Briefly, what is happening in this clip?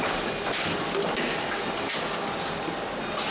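Steady running noise inside a 2012 KONE MonoSpace machine-room-less traction elevator car.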